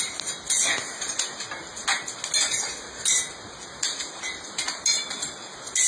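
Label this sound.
pet gate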